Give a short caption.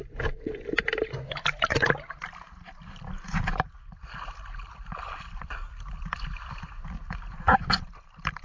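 River water sloshing and gurgling against a camera bobbing at the waterline, with many sharp splashes and knocks.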